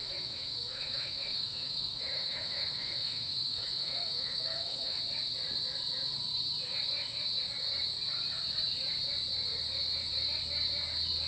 綠屋民宿, 桃米里Puli Township - Early morning
Early morning, Cicada sounds, Frogs chirping, Bird call
Zoom H2n MS+XY